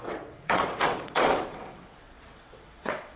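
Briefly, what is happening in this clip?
A few dull thumps and knocks from a metal baking tray as hands lay and press flattened ox-tongue biscuit dough onto it.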